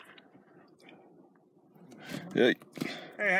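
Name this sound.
fabric rustling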